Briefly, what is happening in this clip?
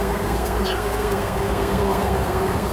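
Bumblebees buzzing at the entrance of their nest in a wooden bee box: a steady hum that wavers slightly in pitch.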